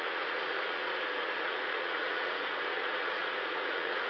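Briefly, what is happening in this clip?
Harbor Freight angle grinder running steadily with an abrasive disc pressed against the edge of an aluminum wheel rim, sanding out gouges. A constant motor tone runs under the hiss of the disc on the metal.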